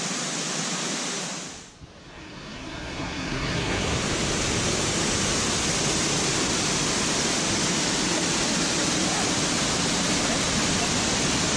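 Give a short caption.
Steady rushing of a waterfall.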